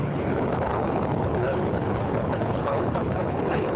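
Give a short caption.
Auster light aircraft's de Havilland Gipsy Major engine droning steadily as it flies past, with wind buffeting the microphone.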